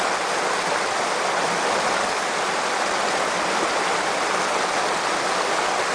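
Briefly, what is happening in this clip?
Shallow stream running over and between rocks, a steady, even rush of water.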